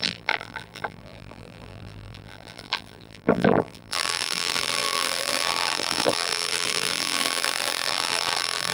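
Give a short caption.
Angle grinder fitted with a sanding disc winding down with a falling whine, a few sharp wooden knocks.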